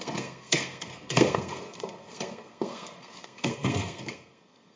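Footsteps and a room door being opened and shut, heard as a string of knocks and thuds. The loudest comes about one and a half seconds in, and they stop after about four and a half seconds.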